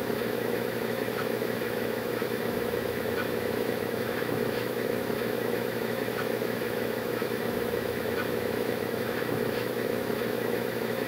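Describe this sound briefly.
Steady low background hum, unchanging, with faint scattered ticks.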